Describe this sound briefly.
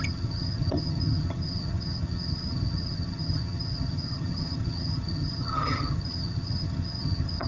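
Crickets chirping in an even pulsing rhythm, as a night ambience.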